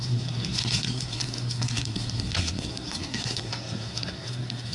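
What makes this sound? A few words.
foil wrapper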